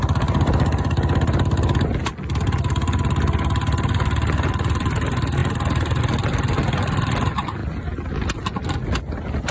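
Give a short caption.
Royal Enfield Bullet 350's single-cylinder engine and exhaust running while riding.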